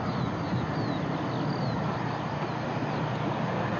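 Open-air field ambience: a steady low rush, with small birds chirping a few short, high, falling notes now and then.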